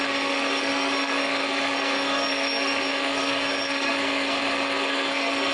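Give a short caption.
Built-in electric pump of a SoundAsleep Dream Series air mattress running in deflate mode, sucking the air out of the bed. A steady motor hum with a thin high whine above it and a rush of air, unchanging throughout.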